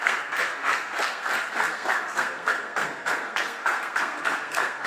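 A roomful of students clapping together in a steady rhythm, about three claps a second, applauding the end of a talk.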